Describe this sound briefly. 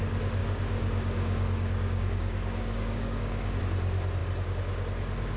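Narrowboat's diesel engine running steadily under way.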